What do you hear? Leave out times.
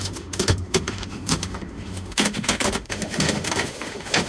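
Plastic moisture-barrier sheet being peeled off a car's inner door panel, tearing away from the sticky sealant with irregular crackling and crinkling.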